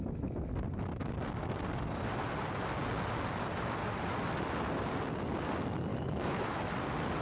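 Steady wind noise buffeting the microphone while skiing downhill, a continuous rushing with a heavy low rumble.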